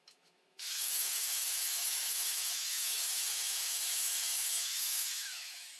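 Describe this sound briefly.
An angle grinder grinds a steel bracket.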